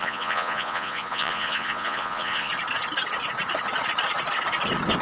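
Fork pricking a raw pie crust in a glass baking dish: faint, irregular light ticks, over a steady high-pitched hum.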